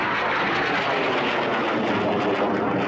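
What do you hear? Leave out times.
Yakovlev Yak-130 jet trainer's twin turbofan engines heard from the ground in a flying display. The jet noise is loud and continuous.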